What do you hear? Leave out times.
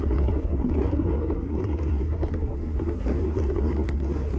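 Steady, loud wind buffeting and rumble on a handlebar-mounted camera's microphone as a bicycle is towed over rough grass, with faint rattles from the bike as it bumps along.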